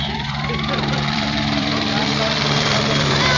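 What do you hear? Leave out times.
Helicopter flying low overhead.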